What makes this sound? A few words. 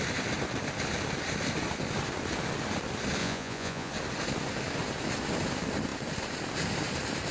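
firework fountain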